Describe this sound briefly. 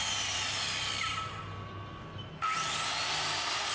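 Hitachi C6BH circular saw, a 760 W 100 V Japanese-market model, running free with no cut.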